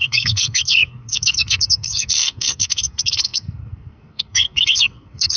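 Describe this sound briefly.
A finch singing.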